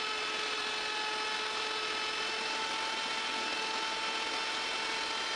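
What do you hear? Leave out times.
Angle grinder mounted on a lathe's tool post as a tool-post grinder, with the lathe also running.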